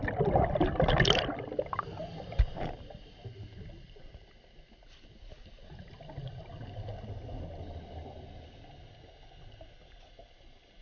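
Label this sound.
bubbles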